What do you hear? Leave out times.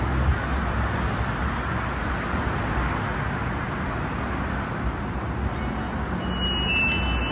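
Steady city street traffic noise, an even rumble and hiss of passing vehicles.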